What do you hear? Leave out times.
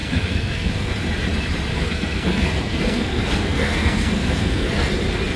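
Freight train rolling past, its car wheels clicking over rail joints.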